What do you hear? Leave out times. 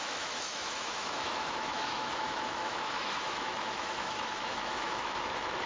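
Automatic carpet washing machine running: water spraying and splashing onto a rug on the wet conveyor, a steady hiss like rain, with a faint steady whine from the machine.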